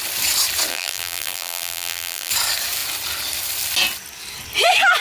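Onion, tomato and capsicum being stirred as they fry in oil in a hot kadai: a steady sizzle with scraping, and one sharp knock on the pan about three and a half seconds in. Near the end, a brief voice.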